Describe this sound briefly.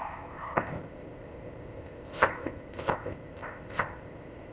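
Kitchen knife slicing shallots on a plastic cutting board.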